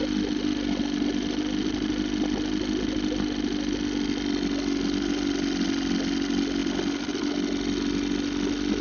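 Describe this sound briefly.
Old Evinrude 7.5 hp two-stroke outboard motor running steadily in a test barrel. It runs gravity-fed instead of through its fuel pump.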